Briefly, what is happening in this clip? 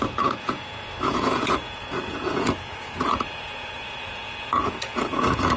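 A hollow 3D-printed plastic box being handled: scattered clicks, taps and short scraping rustles as its parts knock and slide against each other and against the printer bed, over a faint steady hum.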